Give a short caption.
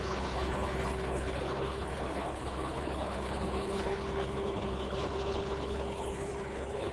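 Kubota M6040 SU tractor's diesel engine running steadily under load while it drives a rotary tiller through wet paddy mud, a constant drone with no change in pitch.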